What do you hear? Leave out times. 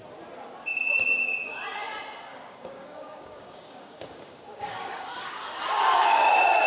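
Air-volleyball match sounds.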